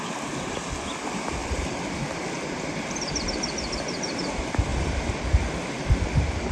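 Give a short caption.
Creek water running steadily.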